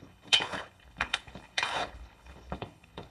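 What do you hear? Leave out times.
A metal slotted spoon stirring and scraping around a nonstick frying pan with irregular clinks and scrapes.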